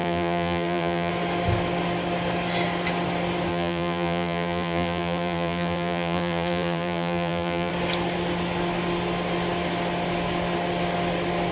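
A steady electrical hum with a few fainter overtones, and one soft knock about one and a half seconds in.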